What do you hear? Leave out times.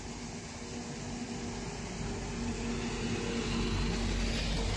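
Motor vehicle engine running with a steady hum.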